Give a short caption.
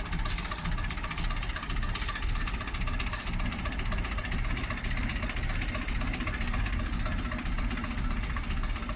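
1954 Ferguson TEF20 tractor's four-cylinder diesel engine running steadily at idle.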